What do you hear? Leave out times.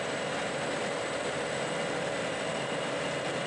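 McCormick X8.760 tractor's engine running steadily while the Penta silage trailer's hydraulic dump body tips up to unload corn silage.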